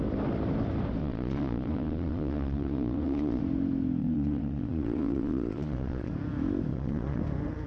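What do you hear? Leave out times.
Yamaha YZ250F four-stroke single-cylinder dirt bike engine under hard riding.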